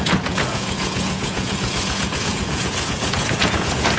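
Single-cylinder diesel engine of a two-wheel walking tractor running steadily while pulling a loaded trailer over a rough dirt track, with a few sharp knocks and rattles from the trailer.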